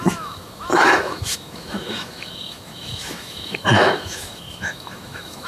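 Crickets trilling steadily in the evening, with birds chirping now and then. A man lets out two short, breathy sob-laughs, about a second in and again around four seconds.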